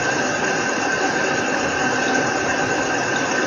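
Steady low background hiss with a faint, thin, high, steady tone running through it, and no distinct events.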